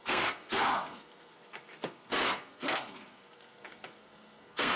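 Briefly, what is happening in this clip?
Pneumatic impact wrench running in short bursts on a car's wheel lug nuts to loosen them, the bursts coming in pairs, four pairs with a long pause before the last. Light clicks of the socket and nuts between the bursts.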